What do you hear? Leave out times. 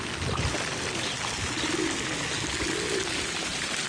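Feral rock pigeons cooing.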